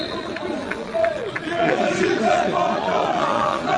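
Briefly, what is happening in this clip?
Several voices shouting over one another at a football match: spectators and players calling out during play.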